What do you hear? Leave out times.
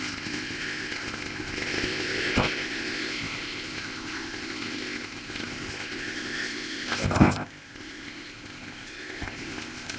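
Yamaha TTR125's single-cylinder four-stroke engine running steadily while the dirt bike is ridden along a rough, muddy trail. The bike rattles, and a few sharp knocks come from bumps in the trail.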